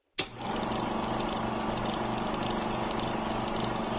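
A steady buzzing noise with a low hum beneath it, switching on with a click just after the start and running unchanged.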